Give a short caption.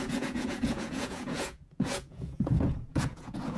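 Rapid, repeated hand rubbing or sanding strokes against a surface.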